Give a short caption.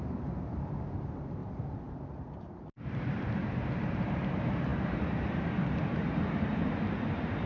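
Boeing C-17 Globemaster III's four Pratt & Whitney F117 turbofans rumbling as the jet climbs away after take-off, the sound slowly fading.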